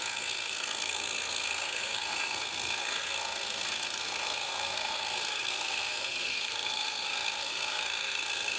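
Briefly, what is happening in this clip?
Scroll saw running and cutting through 1/4-inch walnut, a steady mechanical whir of the reciprocating blade with the rasp of the cut.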